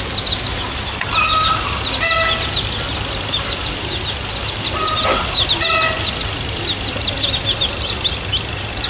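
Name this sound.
chickens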